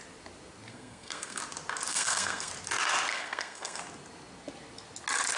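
Bursts of clattering and water noise, three times, as marbles are dropped into a small plastic bottle floating in a tub of water and the bottle is handled; loaded with enough marbles, the bottle sinks.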